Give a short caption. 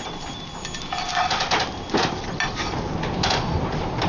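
Cooking utensils clicking and scraping against a non-stick frying pan as frankfurters are turned over, over a faint sizzle of frying.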